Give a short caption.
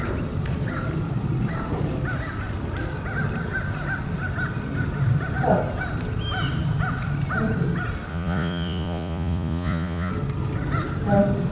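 Birds calling.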